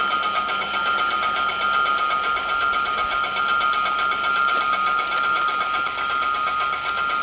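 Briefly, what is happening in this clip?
Electric station bell ringing continuously at a railway passing point, a steady metallic ringing that does not break. Such a bell warns of an approaching train.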